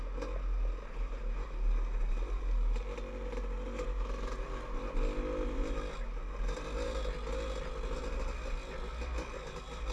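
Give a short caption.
Dirt bike engine running under way, revving up and dropping back again and again as the rider works the throttle over a rough trail, over a heavy low rumble of wind on the helmet-mounted microphone.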